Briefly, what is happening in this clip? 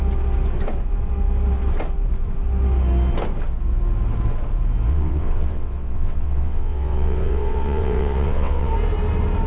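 Bobcat T650 compact track loader's diesel engine running under load, heard from inside the cab, its rumble rising and falling as the loader works. A few sharp knocks and rattles cut through.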